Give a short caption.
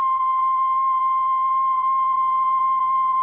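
Steady line-up test tone accompanying colour bars at the head of a video transfer: one unbroken, constant pitch at an even level.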